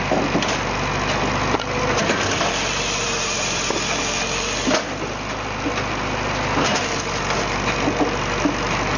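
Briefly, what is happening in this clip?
Tajfun RCA firewood processor, driven by a tractor, running steadily.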